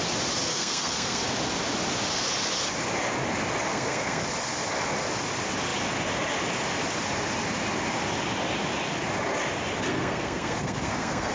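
Hurricane-force wind in the core of Hurricane Ernesto: a loud, steady rushing noise, with wind buffeting the microphone.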